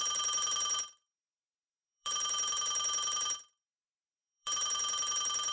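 A bell ringing in three rings of a little over a second each, about two and a half seconds apart, each a rapid even trill.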